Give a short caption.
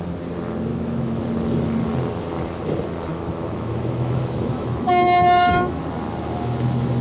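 Boat engines running over the wash of rough water.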